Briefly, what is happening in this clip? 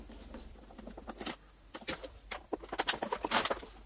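Irregular clicks, taps and rattles of a Miele C3 vacuum cleaner's plastic housing being unscrewed and pulled apart, a screwdriver working its screws.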